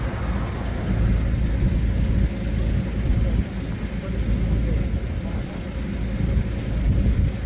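Road traffic noise from cars passing on a nearby road: a steady, heavy low rumble.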